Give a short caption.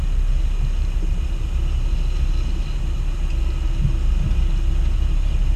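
Scania R520 timber truck's V8 diesel engine running with a steady low rumble as the truck reverses slowly.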